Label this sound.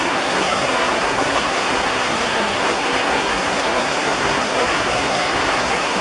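noise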